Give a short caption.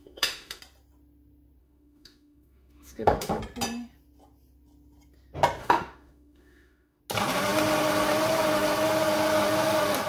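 A metal spoon clinks and scrapes against a glass bowl and a steel grinder jar as tamarind pulp is spooned across.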